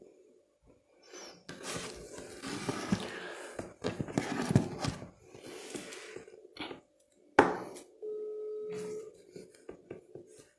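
Rustling and handling noise for a few seconds, then a sharp knock about seven and a half seconds in. Right after the knock comes a single steady telephone line tone of about a second: the ringing tone of a phone call being connected.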